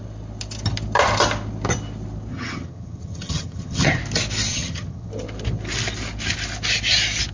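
Metal tongs and a steak knife and fork clicking against a wooden board, then the knife sawing through a cooked chuck eye steak in a few scraping strokes. Two sharp clicks come about half a second in and another about three and a half seconds in; the sawing strokes follow.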